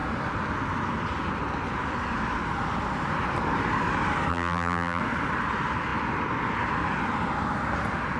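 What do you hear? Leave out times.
Steady road-traffic noise, trucks and cars passing, with a few faint clicks.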